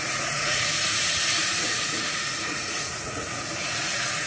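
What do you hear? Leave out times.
Ground beef sizzling steadily as it fries in a saucepan, stirred with a silicone spatula.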